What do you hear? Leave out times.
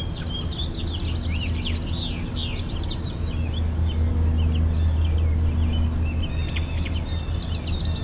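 Kimchi jjigae simmering in a small pan: many small bubbles popping in quick irregular ticks over a steady low hum.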